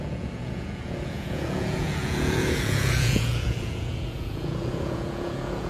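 Street traffic: a motor vehicle passes close by, swelling to its loudest about three seconds in and then fading, over a steady low rumble.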